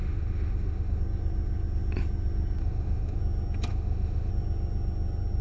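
Steady 40 Hz test tone played through a car subwoofer (Skar Audio VXF 12), a deep, even hum with overtones, with the amplifier gain set at the edge of clipping.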